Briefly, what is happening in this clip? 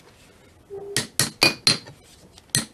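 Small hammer tapping metal on metal, driving the wiper seal into the top of a pallet jack's hydraulic ram housing. Short, ringing clinks.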